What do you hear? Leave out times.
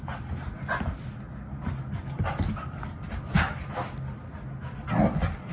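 A dog playing, giving short breathy huffs and pants in irregular bursts, with paws thumping on carpet as it bounces around another dog.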